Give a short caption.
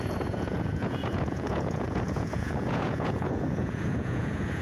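Wind buffeting the microphone on a moving motorbike, over a steady rumble of the bike and the traffic around it.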